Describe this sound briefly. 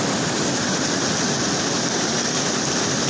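Waterfall and white-water rapids rushing steadily over rock.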